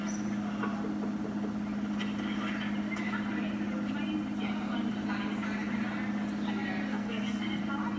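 Speed Queen front-load washer with its drum spinning, giving a loud, steady hum that does not change.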